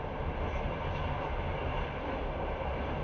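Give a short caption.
Passenger train running, heard from inside the carriage: a steady low rumble of wheels on the rails and the moving car.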